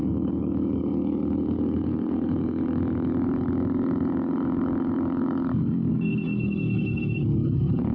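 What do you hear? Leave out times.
Bajaj Pulsar NS200 single-cylinder engine running through an aftermarket SC Project slip-on exhaust while riding, its pitch rising and falling with throttle and gear changes, with wind noise on the helmet microphone.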